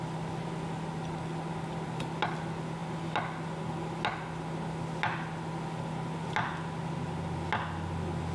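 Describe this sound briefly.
Kitchen knife cutting on a wooden end-grain cutting board.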